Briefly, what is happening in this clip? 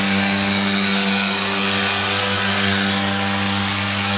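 Corded electric car polisher with a foam pad running steadily while buffing compound into a freshly painted car wing: a motor hum with a high whine, its low hum swelling and fading a little.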